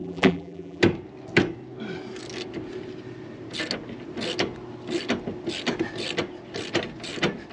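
Socket ratchet clicking in about a dozen short back-strokes, a few at first and then a quicker run, as it loosens the nut on a trailer leaf-spring wet bolt.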